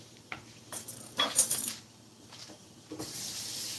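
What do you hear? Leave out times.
Chef's knife and bamboo cutting board being handled on a granite countertop.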